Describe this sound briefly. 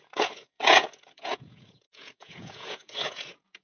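A hand scraping and scooping a dry mix of cement, sand and gravel aggregate, working it into poured water for concrete.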